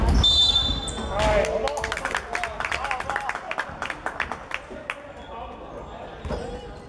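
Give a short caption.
A basketball bouncing on a hardwood court and the voices of players in a large, echoing sports hall.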